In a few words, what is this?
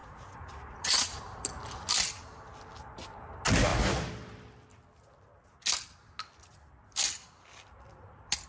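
shotgun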